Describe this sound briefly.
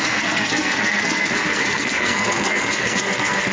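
Dogmills Quinlent edition slatmill turning under a running Staffordshire Bull Terrier: a fast, continuous clatter of slats. Over it runs a high whine that slowly sinks in pitch.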